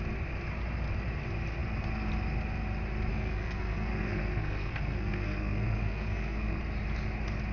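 John Deere 7920 tractor's six-cylinder diesel running steadily under load while pulling a mounted plough through the soil.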